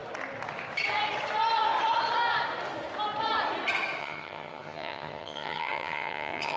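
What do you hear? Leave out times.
A basketball bouncing a few separate times on a hardwood court, with players' voices calling out in the arena.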